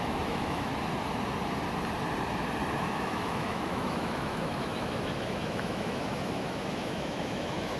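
Shallow river rapids rushing over stones: a steady hiss of running water, with wind rumbling on the microphone.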